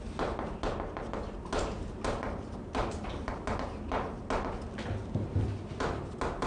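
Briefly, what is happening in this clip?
Chalk tapping and scratching on a chalkboard while someone writes: quick runs of sharp taps, each stroke a click, with short pauses between words.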